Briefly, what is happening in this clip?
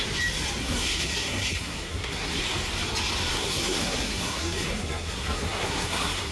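Loaded coal cars of a freight train rolling past close by: a steady rumble of wheels on rail, with a few sharp clicks as wheels cross rail joints.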